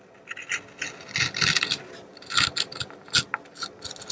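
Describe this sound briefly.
Hand woodblock-carving tools, a knife and a gouge, cutting into a plywood block: separate scraping cuts, a few of them louder.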